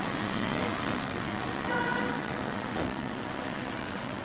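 Steady background street noise: a hum of traffic, with a short vehicle horn toot about two seconds in.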